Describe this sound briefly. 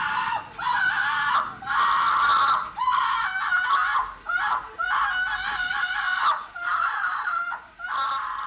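A voice screaming in panic.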